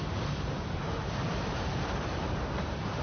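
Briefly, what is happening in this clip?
Loaded autorack freight cars of a long CSX train rolling past, a steady rumble of wheels on rail with clickety-clack at the joints.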